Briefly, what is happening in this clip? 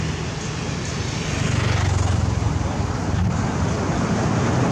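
Motor vehicle engines running on a nearby road.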